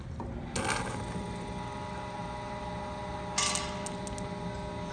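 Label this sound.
coolant pump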